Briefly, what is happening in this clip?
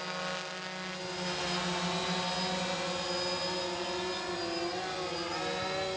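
Quadcopter drone's propellers buzzing as it hovers and manoeuvres, their pitch wavering up and down as the motors speed up and slow down.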